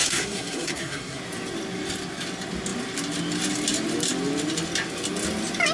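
Cables and connectors being handled inside a wall-mounted equipment rack: scattered clicks and rustles, over a steady engine-like hum whose pitch rises and falls around the middle.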